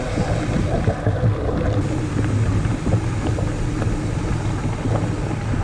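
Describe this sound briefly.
Wind buffeting the action camera's microphone together with mountain-bike tyres rolling over a gravel road: a steady, loud low rumble.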